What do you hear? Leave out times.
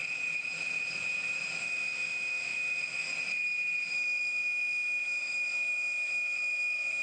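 Unisign Uniport machining centre milling a railway bogie frame under flood coolant: a steady high whine from the cutting over the hiss of the coolant spray.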